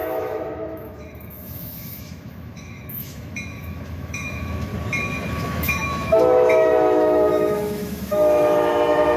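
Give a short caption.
Norfolk Southern freight locomotive sounding its air horn in a series of blasts as it approaches.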